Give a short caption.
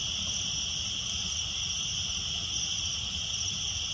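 A steady chorus of night insects, an unbroken high-pitched trill in two tones.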